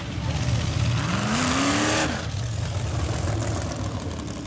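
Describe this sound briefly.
Lifted mud-bog trucks revving hard as they plough through a mud pit, one pass after another. Engine notes rise and fall with the throttle over a dense rush of churning tyres and flying mud.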